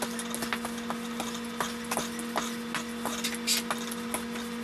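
Wooden rolling pin rolling puff pastry dough out on a floured table: irregular clicks and light knocks, a few each second, over a steady low hum.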